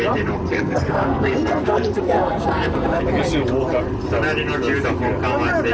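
Several people talking at once, overlapping chatter throughout, over a steady low rumble inside a moving ropeway cabin.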